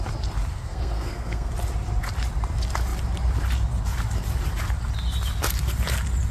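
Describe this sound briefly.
Footsteps of someone walking on a woodland path, irregular soft crunches and clicks, over a low steady rumble on the microphone.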